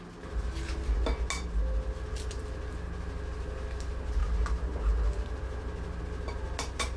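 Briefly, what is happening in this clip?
Two eggs being cracked, each with a pair of sharp taps.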